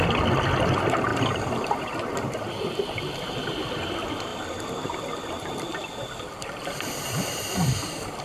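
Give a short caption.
Scuba regulator breathing heard underwater.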